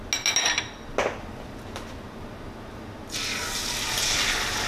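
A few short ringing clinks of dishware, then about three seconds in, beaten eggs hit a hot buttered frying pan and start sizzling steadily.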